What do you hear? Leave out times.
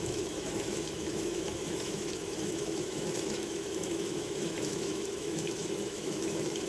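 Water pouring steadily from the fill inlet of a Hotpoint HTW240ASKWS top-load washer into the stainless basket as the tub fills for the rinse.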